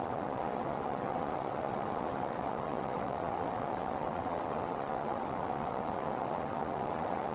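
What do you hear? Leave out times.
Steady in-flight cabin noise inside a tanker aircraft: an even rushing drone of engines and airflow that holds unchanged throughout.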